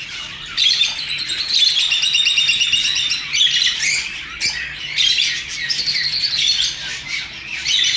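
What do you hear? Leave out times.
A crowd of caged budgerigars chattering and warbling nonstop, many high chirps overlapping with no break.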